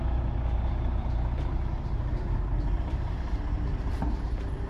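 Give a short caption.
Semi-truck diesel engine running steadily with a low rumble.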